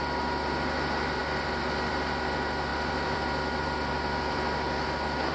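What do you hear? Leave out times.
Diesel engines of a concrete boom pump truck and a ready-mix mixer truck running steadily during a concrete pour: a constant engine noise with a few steady whining tones over it.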